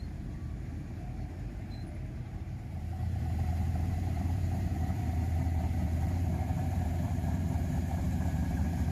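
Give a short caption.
Classic cars driving slowly past one after another with their engines running: a vintage Ford pickup, a 1955 Chevrolet and a mid-1960s Ford Falcon.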